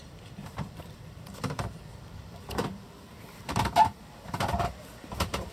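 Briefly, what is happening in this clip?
Footsteps and knocks as someone walks down steps from a boat's deck into its cabin: about seven irregular thumps.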